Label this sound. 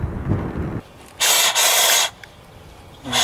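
gas burner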